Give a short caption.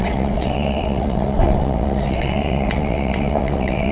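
Utility blade cutting a strip of fiberglass mesh drywall tape off the roll, with the roll being handled: a handful of faint, short clicks and scrapes over a low steady hum.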